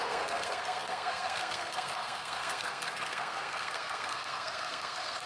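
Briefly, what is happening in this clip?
O gauge model freight cars rolling past on floor track behind a steam switcher: a steady rolling rumble of metal wheels on the rails with light clicking.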